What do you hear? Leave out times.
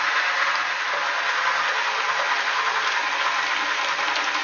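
A couple of clicks as the tilt head of a KitchenAid stand mixer is lowered onto the bowl.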